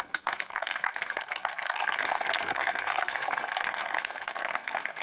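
Audience applauding. It starts as a few scattered claps, swells into steady applause about two seconds in, and thins out near the end.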